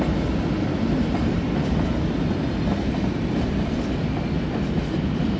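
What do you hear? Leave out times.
A long freight train of high-sided open freight wagons rolling past at steady speed: a continuous low rumble and rattle of wheels on rail.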